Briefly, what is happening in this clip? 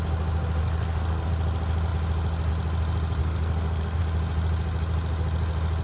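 Boat engine running steadily under way, a loud constant low drone.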